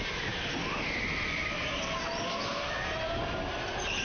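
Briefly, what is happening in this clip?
Go-kart running hard around a polished concrete indoor track, its motor's pitch rising and falling with speed through the corners.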